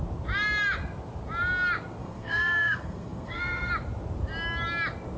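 A bird calling five times, about a second apart, each call short and pitched.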